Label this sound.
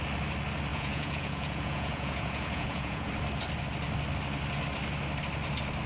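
tractor engine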